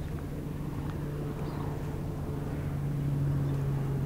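Distant diesel-electric locomotive NSU 52 approaching: a steady low engine drone that grows slightly louder, with a few faint bird chirps over it.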